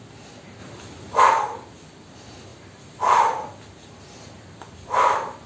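A woman's forceful exhalations through the mouth, three short puffs about two seconds apart, one on each rise from a squat.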